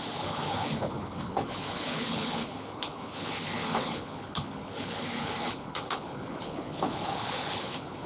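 Puukko knife blade stroked across a micromesh abrasive strip, a faint scraping hiss in about four slow strokes, with light clicks between strokes as the blade is turned or lifted.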